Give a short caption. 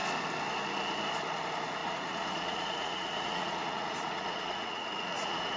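Tatra 815 8x8 trial truck's engine working slowly under load through soft sand.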